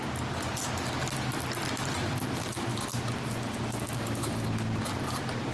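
Close-up eating sounds: fried chicken pulled apart by hand and chewed, giving a scattered run of small sharp crackles and mouth clicks over a low steady hum.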